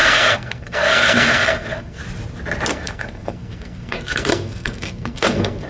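Water-activated paper tape pulled out of a manual gummed-tape dispenser in two noisy pulls about a second apart, followed by scattered clicks and taps as the strip is handled at the serrated cutting blade, with one sharp click near the end.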